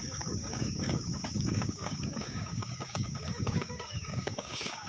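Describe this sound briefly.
Running footsteps of several runners on an asphalt road, heard from a phone carried by one of them at a jog. Heavy low rumble from the carried phone swells and fades, over a steady high hiss.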